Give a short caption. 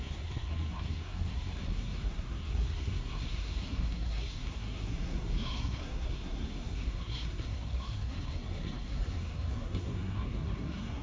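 Freight train of container wagons rolling past: a steady low rumble of wheels on rail, with a thin high-pitched wheel squeal over it.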